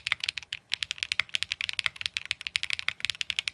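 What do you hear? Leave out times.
Typing on a Matrix Lab Corsa 6XV 3.0 mechanical keyboard with an aluminium plate, lubed Geonworks Black switches, no foam and GMK keycaps.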